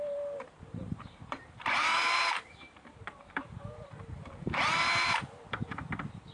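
Cordless drill-driver unscrewing the exhaust muffler screws of a small two-stroke hedge trimmer engine. It runs in two short bursts, about two and five seconds in, each with a motor whine that rises as it spins up, after a briefer, quieter run at the very start; light clicks of handling come in between.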